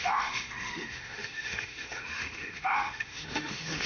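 Thin disposable plastic gloves crinkling and rustling as they are pulled onto the hands. Two louder short sounds stand out, a little after the start and again near three seconds in.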